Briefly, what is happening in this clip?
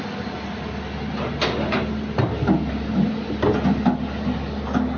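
Hitachi hydraulic excavator's diesel engine running steadily under load while its bucket pours sand and stones through a steel sieve screen into a dump truck. The pouring makes a hiss, and rocks and clods knock and clatter repeatedly against the screen and the truck bed.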